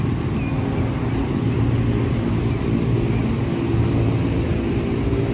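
Steady rumble of motor-vehicle traffic, with engine hum and tyre noise that holds at a constant level without pause.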